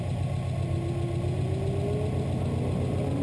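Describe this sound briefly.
Car engines revving on an autocross course, heard from the sidelines over a steady low rumble: several rising revs.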